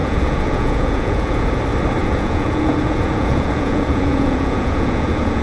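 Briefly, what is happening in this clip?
Steady cab noise from a Scania S520 V8 lorry on the move.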